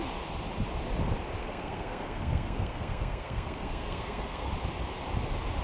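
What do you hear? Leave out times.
Steady rush of a tall waterfall pouring into its plunge pool, with wind buffeting the microphone in low gusts.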